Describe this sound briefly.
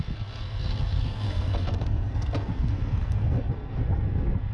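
Wind buffeting the microphone of a camera riding along on a road bike in a group of cyclists, a steady low rumble.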